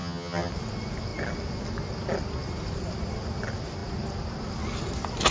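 Insects chirring outdoors in a steady high drone over a low rumble, with two sharp clicks about half a second apart near the end.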